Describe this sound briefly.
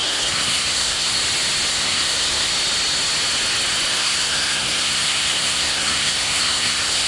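Angle grinder and cordless drill running together: the drill spins a wooden dowel against the grinder's disc to shape it into a lever knob.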